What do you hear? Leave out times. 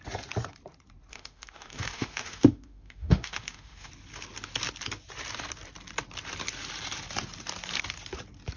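Close-up unboxing of stationery: paper and plastic packaging crinkling and rustling, with many small clicks and taps.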